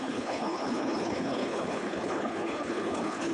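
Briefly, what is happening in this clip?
ÖBB Railjet electric passenger train rolling past on a curved line, its wheels clattering over the rails with several short, high-pitched squeals.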